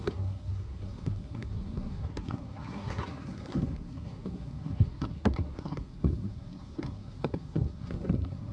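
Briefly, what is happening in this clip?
Knocks, clicks and rattles of fishing gear being handled aboard a plastic Hobie Outback kayak, over a steady low hum.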